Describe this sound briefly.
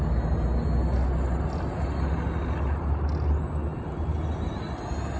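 RC trophy truck driving, its motor whining up and down over a steady low rumble.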